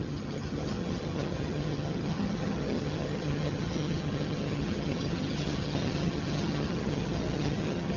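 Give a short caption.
Freight train flatcars rolling past on steel wheels.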